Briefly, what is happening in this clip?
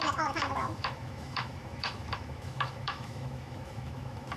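Kitchen knife chopping on a wooden cutting board.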